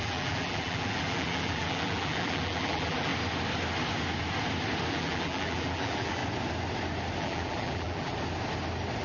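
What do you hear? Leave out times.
KS 9300 combine harvester running steadily: its turbocharged Ashok Leyland diesel engine and machinery make a loud, constant drone with no change in pitch.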